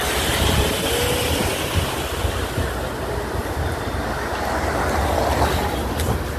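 Street traffic: car engines running and moving on the street, a steady low rumble.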